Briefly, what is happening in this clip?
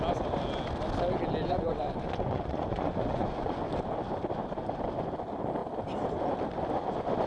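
Steady wind rumble on the microphone, with muffled voices talking now and then.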